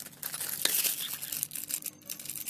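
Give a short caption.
Foil spice packets crinkling as they are cut open and shaken out over a plastic tub, in three longer bursts of rustling with short snips and clicks between.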